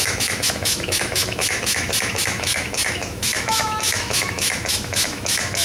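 Urban Decay All Nighter setting spray pumped over and over, a quick run of short misting sprays at about four a second.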